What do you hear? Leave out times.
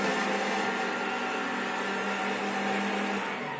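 Electric meat grinder fitted with a sausage-stuffing tube, running steadily as meat is pushed through into the casing.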